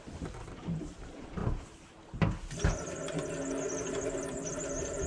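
Fishing-boat machinery: a sharp knock about halfway through, then a steady mechanical whine with several fixed pitches that carries on.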